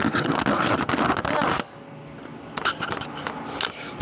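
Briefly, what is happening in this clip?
Camera handling noise.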